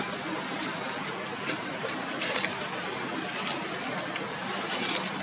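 Steady high-pitched insect drone over a constant hiss, with a few faint clicks about two and a half and five seconds in.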